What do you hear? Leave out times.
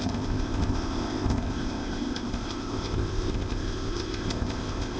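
Motorcycle engine running steadily at road speed, heard with wind and road noise on a handlebar-mounted camera, with scattered small clicks and rattles.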